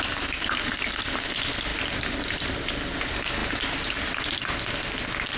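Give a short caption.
Onion rings frying in hot oil in a wok over high heat.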